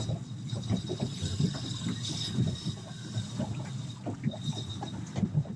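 Wind on the microphone and waves slapping the hull of a small boat rocking at anchor, with uneven thuds and a faint high whine that comes and goes.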